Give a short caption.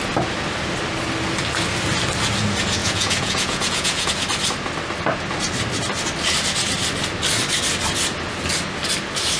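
Sandpaper rubbing by hand along the wooden handle of a ball peen hammer, in repeated back-and-forth strokes.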